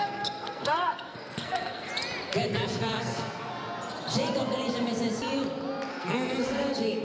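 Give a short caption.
Basketball bouncing on the court during live play, mixed with a crowd's voices and shouts in a large, echoing gymnasium.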